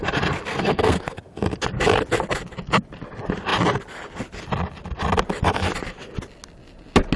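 Handling noise: the microphone rubbing and knocking against jacket fabric as the camera is held to the body, with irregular scraping and rustling. A sharper knock comes about three-quarters of the way through.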